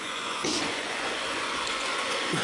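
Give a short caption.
Bachmann Toby model tram locomotive running along its track, a small electric motor whirring with the wheels on the rails. It fades as the model runs away.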